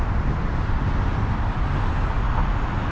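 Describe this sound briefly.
Car driving in city traffic: steady engine and road noise.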